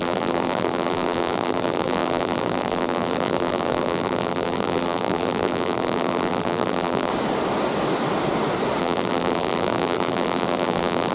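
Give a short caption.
Steady rush of river water pouring over small rocky cascades.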